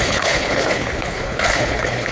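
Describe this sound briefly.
Inline hockey play on a rink floor: a steady rolling rumble from skate wheels under a low hum, broken by a handful of sharp clacks of sticks and puck.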